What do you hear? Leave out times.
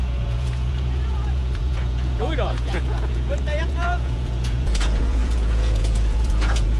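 Dongfeng truck's diesel engine idling steadily.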